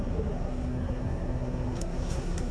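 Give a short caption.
Engine and road noise inside a Hyundai Starex van in slow traffic: a steady low hum.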